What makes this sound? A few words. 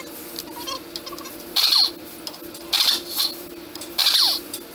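air wrench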